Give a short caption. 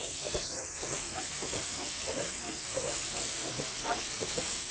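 Pressure-washer foam spray hissing steadily against the side panel of a truck trailer.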